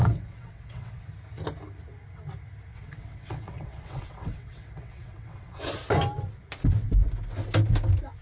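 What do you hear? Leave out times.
Red enamel Turkish teapots and their lids clinking and knocking as they are handled and set down on a gas hob.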